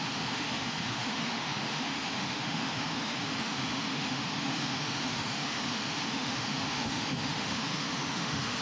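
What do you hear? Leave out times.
Steady rushing of muddy floodwater pouring over a concrete spillway, an unbroken roar of churning water.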